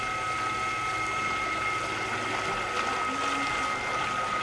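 Radio-controlled model hydrofoil boat's outboard motor running with a steady high-pitched whine, over the hiss of water and spray from the hull.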